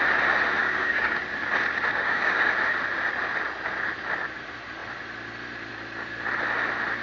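Riding noise from a motorcycle: steady wind and road rush with a faint low engine hum beneath. It eases off somewhat about halfway through and swells again near the end.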